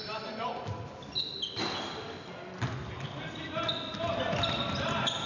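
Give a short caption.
Basketball game sounds in a gym: a ball bouncing repeatedly on the hardwood floor, short high squeaks and indistinct shouting from players, all echoing in the hall.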